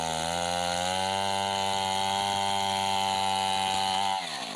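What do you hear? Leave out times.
Stihl MS 070 two-stroke chainsaw at full throttle, ripping lengthwise along a gmelina log to mill it into boards.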